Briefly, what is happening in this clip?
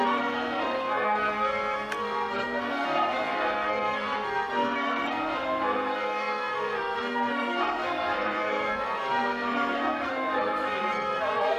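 Church tower bells rung in changes by a band pulling the ropes: a ring of bells struck one after another in a steady, continuous rhythm, the runs of strikes repeating row after row.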